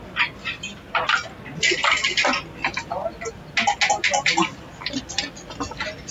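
Backgammon checkers and dice clicking on the board during play: a dense rattle of clicks about one and a half seconds in and another quick run of clicks about three and a half seconds in.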